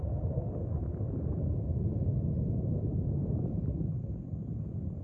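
Low, steady rumble of the jet engines of a formation of Black Eagles T-50B jets flying past at a distance.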